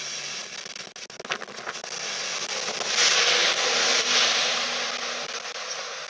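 Electric InterCity 225 train pulling out on Mk4 coaches, its Class 91 locomotive passing close at the rear. There is a loud rushing hiss, loudest from about two and a half to four and a half seconds in, and scattered crackling clicks from the wheels and track.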